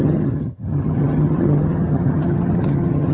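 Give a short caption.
Steady rumble of engine and tyres inside a moving car's cabin at cruising speed.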